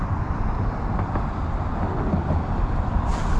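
Steady rumble of road traffic with a hiss of tyres, and a brief louder hiss about three seconds in.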